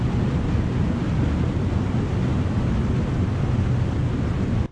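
Steady rushing of white water churning below a low river dam. It cuts off suddenly near the end to a much quieter hush.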